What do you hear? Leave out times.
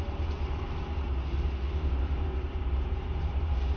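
Nova Bus running, heard from inside the cabin: a steady low rumble with faint tones that drift slightly in pitch.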